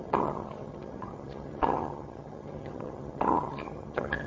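Tennis ball struck back and forth with rackets in a rally: three sharp hits about one and a half seconds apart, then a few lighter ticks near the end.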